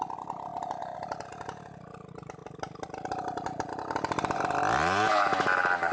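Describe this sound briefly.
Stihl 070 two-stroke chainsaw.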